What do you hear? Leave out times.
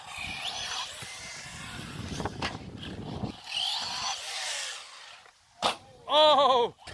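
Traxxas Slash 4x4 electric RC truck driving and jumping on concrete: motor whine and tyre noise, with sharp knocks as it lands.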